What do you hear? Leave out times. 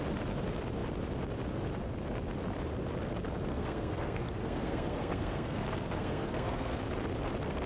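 Steady road and wind noise from a vehicle driving at speed along a highway, an even low rumble with wind rushing over the microphone.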